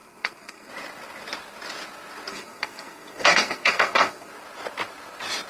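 Light clicks and knocks of a metal espresso portafilter being handled and filled with ground coffee, with a quick run of about five sharp taps about three and a half seconds in and a short scraping sound near the end.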